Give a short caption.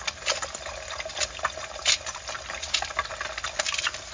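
Eggs frying in oil in a non-stick pan, sizzling and crackling with frequent sharp pops.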